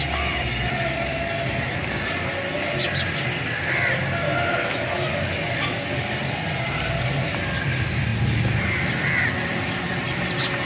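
Outdoor rural ambience: birds calling, among them crows cawing, with a high rapid trill that comes and goes.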